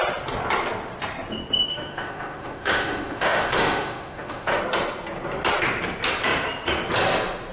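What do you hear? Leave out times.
Hand-wrought iron lock mechanism of a 19th-century Empire-style chest lid being worked.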